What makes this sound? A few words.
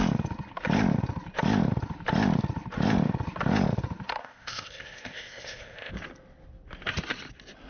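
chainsaw starter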